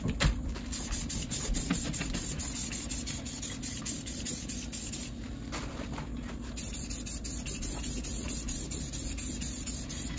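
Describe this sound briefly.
Aerosol spray paint can hissing in long bursts, broken by a few short pauses.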